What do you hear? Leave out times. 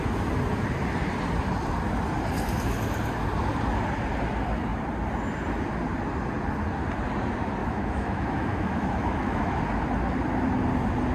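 Steady road traffic noise from a busy multi-lane city road, cars running past in a continuous wash of tyre and engine sound.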